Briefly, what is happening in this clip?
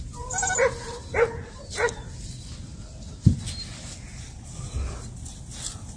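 Bernedoodle puppies whimpering and yipping in a string of short, high calls.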